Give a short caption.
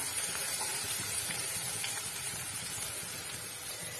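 Sliced onions sizzling in hot oil in a frying pan while they are stirred with a wooden spatula, with a few faint scrapes.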